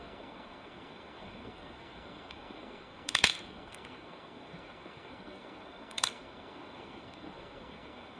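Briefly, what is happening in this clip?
A small river flowing steadily close by, with dry sticks being snapped by hand for a fire lay.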